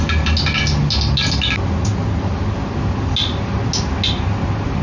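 Cooking oil poured from a plastic bottle into an empty wok, with crackles of the squeezed bottle and the pour, stopping about two seconds in. After that a steady hiss with a few light clicks, while the oil heats in the wok.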